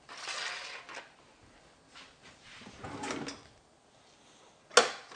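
Kitchen handling noises: two soft scrapes as aluminium foil pie tins are moved about on the counter, then two sharp knocks near the end.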